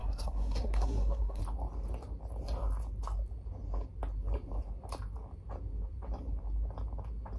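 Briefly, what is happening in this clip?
A person chewing a mouthful of sauced, battered General Tso's chicken close to the microphone.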